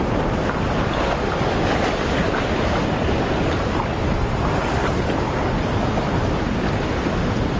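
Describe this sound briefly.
High-tide seawater surging and washing in the shallows, loud and steady, with wind buffeting the microphone.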